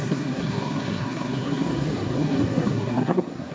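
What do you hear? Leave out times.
Street traffic and a vehicle engine heard from a moving motorbike, with heavy wind buffeting on the microphone.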